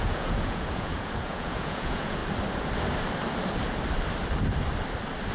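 Sea surf washing and breaking on a rocky shore as a steady wash of noise, with wind rumbling on the microphone, strongest near the start.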